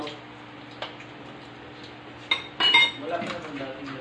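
Tableware at a meal: plates and utensils knocking and scraping, with a couple of sharp, ringing clinks about two and a half to three seconds in.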